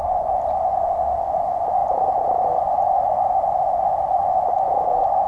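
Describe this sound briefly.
Steady muffled underwater noise picked up by a camera in a waterproof housing sitting in a creek.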